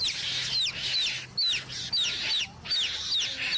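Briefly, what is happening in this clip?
Garangan (Javan mongoose) lure call.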